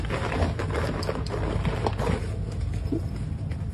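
Dogs shuffling and making small sounds on the minibus seats, with scattered light clicks and rustles over a steady low hum in the bus cabin.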